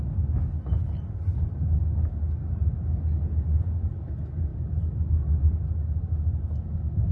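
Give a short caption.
Steady low road and engine rumble heard inside a moving car's cabin.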